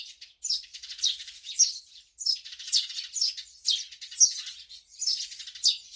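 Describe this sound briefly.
Small songbirds chirping.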